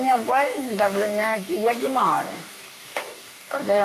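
A voice singing in long, held, slightly wavering notes through the first two and a half seconds, then starting again near the end.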